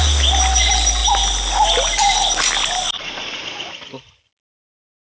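Night outdoor ambience of animal calls and running water, with a few knocks from handling. It cuts off abruptly about three seconds in and fades to complete silence, an edit in the soundtrack.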